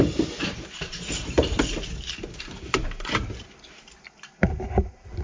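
Handling noise against an air handler's sheet-metal cabinet: irregular knocks, clicks and rustling, with a few heavier thumps about four and a half seconds in.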